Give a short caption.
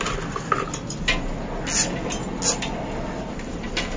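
Scattered small clicks, taps and rustles of hands working on a moped's wiring: handling wires, pushing connectors together and fitting plastic cable ties.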